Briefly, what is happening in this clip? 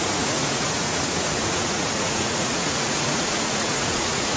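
Waterfall cascading over limestone rocks close by: a loud, steady rush of falling water.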